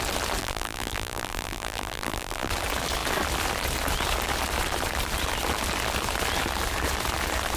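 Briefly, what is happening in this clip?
Steady rain pattering on an umbrella, with scattered louder single drops tapping on the canopy.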